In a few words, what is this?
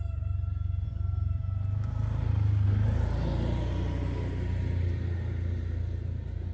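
rooster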